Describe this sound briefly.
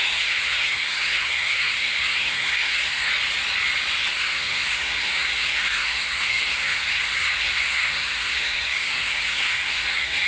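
Flawless Legs battery-powered electric shaver running steadily as it is moved over the skin of a leg, cutting the hair; a constant high whir with no break.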